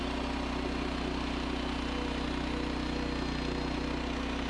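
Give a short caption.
Woodland Mills HM130 portable bandsaw mill's gas engine running steadily at an even speed.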